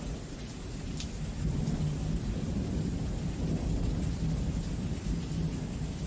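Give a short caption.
Heavy rain falling steadily, with rolling thunder.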